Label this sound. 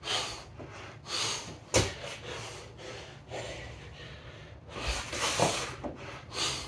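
breathing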